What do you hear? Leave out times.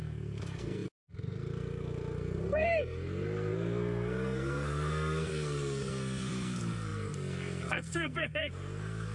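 Honda CRF50 pit bike's small single-cylinder four-stroke engine revving up and down over and over as the throttle is opened and closed through the turns, heard from on the bike.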